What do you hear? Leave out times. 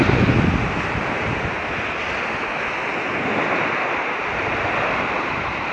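Surf breaking and washing up on a sandy beach.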